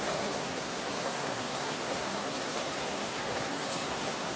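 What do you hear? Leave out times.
Loud, steady rushing of water in rainforest, like heavy rain on the canopy or fast-flowing water.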